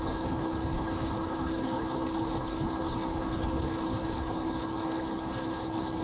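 Radio-controlled model tugboat's motor running at a steady speed, a constant hum of several fixed tones, over an uneven low rumble.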